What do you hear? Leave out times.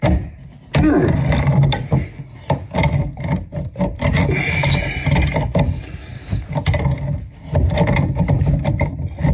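Irregular metal clicks, knocks and scraping from hand tools working a compression angle stop off a copper supply pipe.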